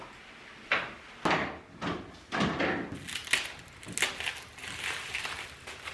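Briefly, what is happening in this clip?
Plastic wrap being pulled and torn off wooden furniture pieces, a string of irregular crinkling rustles, with sharp knocks as the wooden parts are handled and set down.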